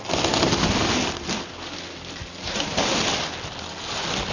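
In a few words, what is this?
plastic sheet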